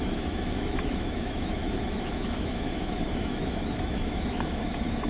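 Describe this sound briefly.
A car engine idling steadily, heard from inside the car's cabin, with a few faint clicks.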